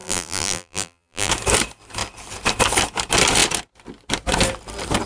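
A large folded paper instruction sheet rustling and crackling in irregular bursts as a child unfolds and handles it.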